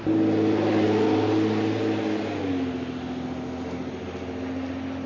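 A motor vehicle passing on the road alongside: a loud engine hum that comes in suddenly and drops in pitch about two and a half seconds in as it goes by, then carries on as a steadier, quieter hum.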